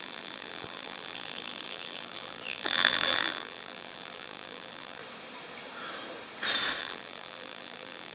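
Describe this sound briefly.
Rushing water of a waterfall, a steady even roar.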